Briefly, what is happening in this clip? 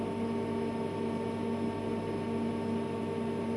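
Brother HS-300 wire EDM machine running with a steady hum of several constant tones while its Y axis travels during edge-finding touch-off.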